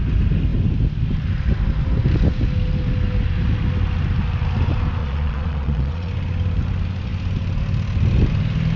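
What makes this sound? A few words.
lawn mower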